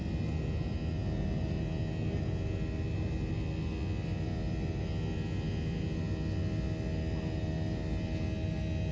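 Airliner jet engines at takeoff thrust heard from inside the cabin during the initial climb: a loud, steady rumble with a cluster of steady whining tones over it.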